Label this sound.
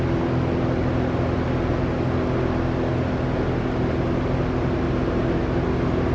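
fan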